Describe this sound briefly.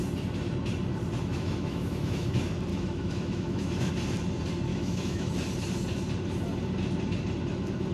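Steady rumble and rail clatter heard inside an electric commuter train carriage as a freight train runs past close alongside on the next track.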